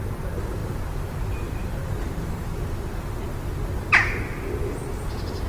Pastorijstraat, Buggenhout, België - Parkje
[Zoom H4n Pro] Small, quiet park in the center of Buggenhout.
Buggenhout, Belgium